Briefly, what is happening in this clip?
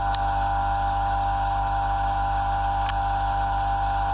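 CNC machining centre roughing a pocket in metal with a solid-carbide end mill: a steady, multi-toned cutting whine with a fast, even pulsing as the cutter teeth engage.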